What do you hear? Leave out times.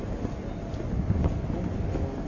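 Steady low rumble of an NS Sprinter electric stopping train standing at the platform with its doors open, with station noise and background voices.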